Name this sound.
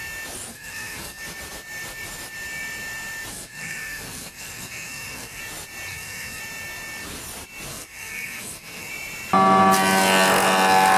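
jointer-planer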